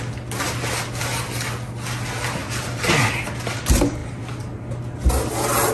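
Cardboard shipping box being handled and opened: continuous rubbing and scraping of cardboard, with a few dull thumps in the second half as the box is shifted and lifted.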